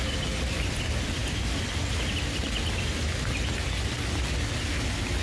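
Steady light rain falling, with a constant low rumble underneath. A few faint, high chirps come through in the first half.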